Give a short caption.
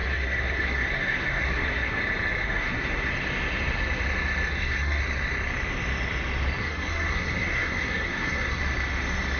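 Steady outdoor machinery and traffic noise at a construction site, with a constant high-pitched whine and wind rumbling on the microphone.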